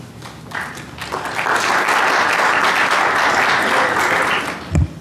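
Audience applauding for about three seconds as the next speaker is introduced, then two short thumps near the end.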